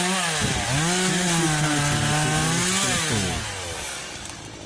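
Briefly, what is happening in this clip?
Chainsaw running at full throttle while cutting through a tree trunk.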